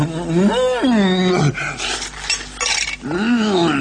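Wordless vocal sounds: two long calls that each rise and then fall in pitch, with a few short clicks or knocks between them.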